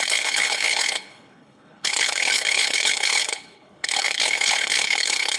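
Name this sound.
handbell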